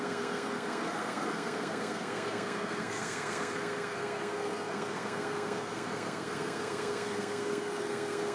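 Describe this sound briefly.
Heavy snowblower loader working: a diesel engine and blower running at a loud, steady rush with a steady whine.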